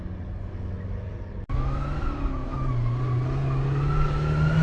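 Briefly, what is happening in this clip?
Pinzgauer 4x4 military utility vehicle driving through loose sand, its engine running under load. After a sudden cut the engine pitch rises and falls as it climbs.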